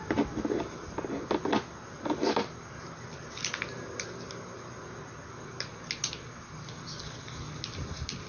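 Irregular sharp clicks and taps of small plastic cosmetic cream jars and boxed products being handled, spread over several seconds.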